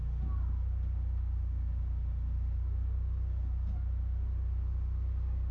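Engine of a high-pressure drain jetter running at a steady speed, a deep even hum, as the jet works at a sewer blockage.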